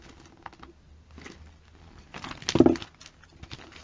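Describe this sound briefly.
Paper catalog pages rustling and crinkling as they are handled and turned.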